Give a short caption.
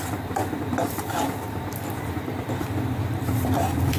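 Spoon stirring thick milk and rice phirni mixture in a nonstick saucepan to mix in the sugar, with scattered light scrapes and clicks against the pan over a steady low hum.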